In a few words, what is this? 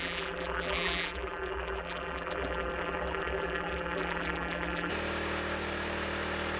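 concrete scarifier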